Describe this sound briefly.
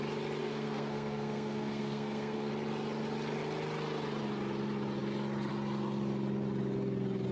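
Pickup truck doing a burnout: the engine held at steady high revs while the rear tyres spin in place.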